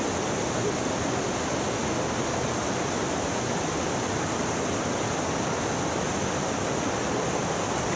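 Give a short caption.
Steady rushing of a canyon stream and its waterfall spilling into a rock pool.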